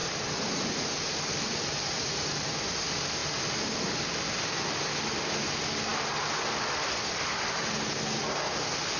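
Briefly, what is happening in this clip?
Car-wash bay equipment running: a steady rushing hiss over a low, even machine hum.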